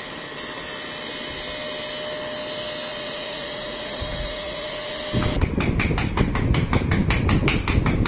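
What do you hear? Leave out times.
Handheld electric vibration massager running.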